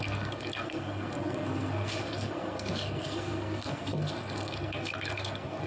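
Spiced water with rice simmering in a pan: small bubbling pops and drips over a steady low hum.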